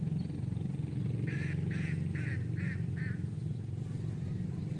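A bird calls five times in quick succession, starting about one and a half seconds in, over a steady low drone.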